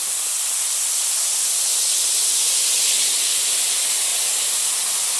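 Large bath bomb fizzing in a glass dish of water as water is poured over it: a steady, dense, high hiss of bubbles that starts suddenly.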